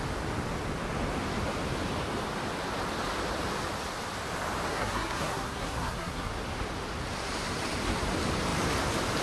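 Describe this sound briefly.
Rushing noise of strong gale wind and surf, with wind buffeting the microphone.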